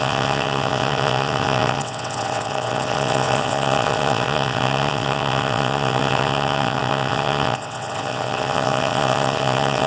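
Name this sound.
belt sander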